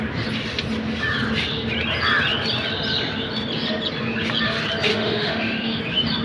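Small birds chirping and twittering, busiest in the first half, over a steady low background hum with a few faint clicks.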